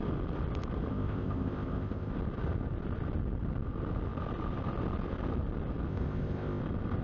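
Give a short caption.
Motorcycle cruising at highway speed: a steady engine and road drone with wind rushing over the microphone, and a steady high whine riding over it.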